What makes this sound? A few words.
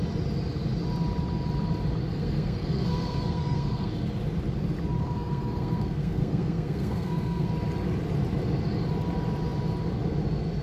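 ambient rumble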